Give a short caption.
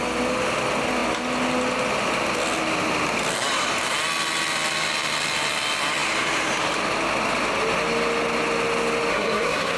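Felling crane's engine and hydraulic drive running under load while the boom with the DOLL Tree Trimmer head is moved, a steady whine that steps up and down in pitch several times.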